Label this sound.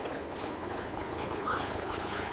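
vehicle engine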